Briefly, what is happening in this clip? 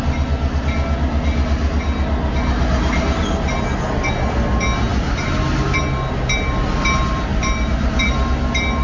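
EMD GP38-2 diesel-electric locomotive's 16-cylinder two-stroke diesel rumbling steadily with a deep throb as it rolls past at low speed.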